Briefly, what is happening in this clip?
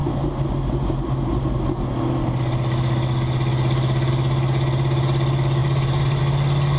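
1995 Ford F150's 302 V8 running through its exhaust, heard close to the pipes: a steady engine hum while the truck drives. The sound cuts abruptly to a deeper, steady idle rumble.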